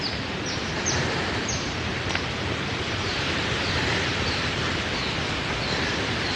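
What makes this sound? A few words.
bird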